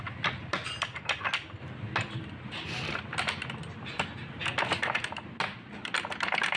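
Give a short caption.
Hand tools clicking and knocking against metal parts while a harvester gearbox is being fitted: irregular sharp clicks and light knocks, some coming in quick clusters.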